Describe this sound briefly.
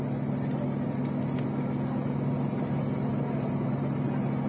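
A steady engine drone with a constant low hum over even background noise, unchanging throughout.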